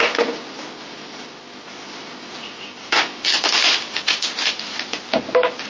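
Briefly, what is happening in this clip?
A blade chopping wood.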